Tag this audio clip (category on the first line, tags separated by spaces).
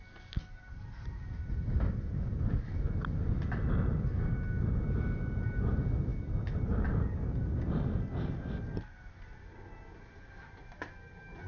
Sound effects > Natural elements and explosions
sounds whitenoise